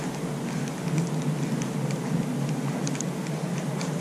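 Baitcasting reel being wound in during a lure retrieve: faint irregular ticking over a low steady hum.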